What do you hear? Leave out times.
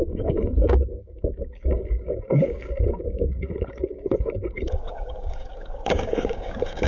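Muffled underwater gurgling and sloshing of moving water, in uneven surges, with a few sharp knocks.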